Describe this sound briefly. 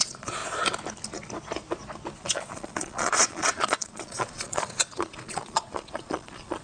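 Close-miked eating sounds: chewing, with wet, sticky mouth clicks and smacks from saucy chicken pieces and wide noodles, coming as a dense run of small clicks.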